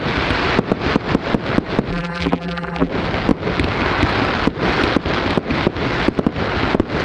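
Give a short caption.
Fireworks display: a rapid, unbroken barrage of bangs and pops from shells and comets being fired and bursting, over a continuous crackling rush.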